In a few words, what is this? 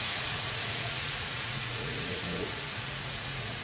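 sizzling meat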